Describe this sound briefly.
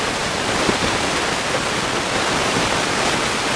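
Steady, even hiss of background noise in the recording, with no other sound standing out.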